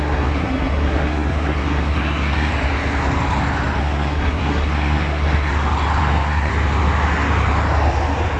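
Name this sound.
construction machinery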